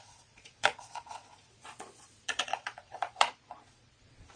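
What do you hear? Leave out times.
Plastic toy horse figures, trailer and stable pieces being handled on a tabletop: scattered clicks, taps and rubbing, with one sharp click and, a little later, a louder rustling clatter.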